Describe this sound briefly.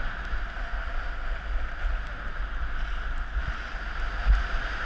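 Wind rushing over the microphone of a skier's head-mounted camera during a downhill run, with a low rumble and the steady hiss and scrape of skis sliding on packed snow.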